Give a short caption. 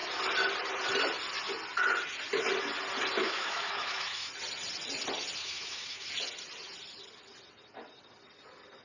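Countertop jug blender motor running steadily at speed, puréeing fruit into juice, with a high-pitched whine over the churning of the liquid.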